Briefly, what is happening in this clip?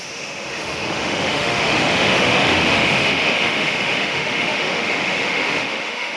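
Two Tokaido Shinkansen high-speed trains rushing past one after the other.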